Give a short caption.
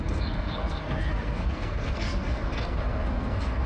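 Cat crunching dry kibble, a scatter of short crisp clicks, over a steady low rumble of street traffic.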